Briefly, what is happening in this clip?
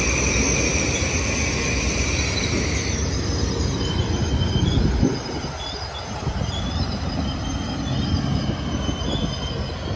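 Train running through a station with a steady low rumble.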